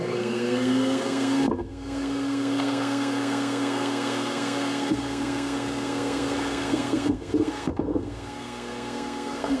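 Shop vacuum switched on, its motor rising to speed, then running steadily as the hose cleans sanding dust off a trailer wheel, with a few sharp knocks of the nozzle against the rim. Near the end it is switched off and its pitch falls as the motor winds down.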